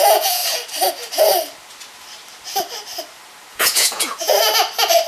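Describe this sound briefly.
A nine-month-old baby laughing in two bouts of short, breathy bursts.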